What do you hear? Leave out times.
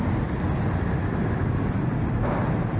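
Busy mixed road traffic: motorcycles, cars, trucks and a city bus passing, a continuous run of engine and tyre noise.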